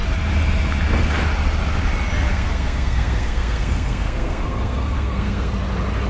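Triumph Tiger 900's three-cylinder engine running steadily at low revs in second gear while the bike slows down, with road and wind noise.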